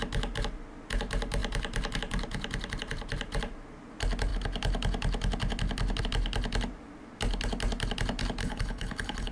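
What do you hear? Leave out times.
Fast, continuous typing on a FILCO Majestouch Convertible 2 tenkeyless mechanical keyboard with Cherry MX Silent Red switches and laser-etched ABS keycaps.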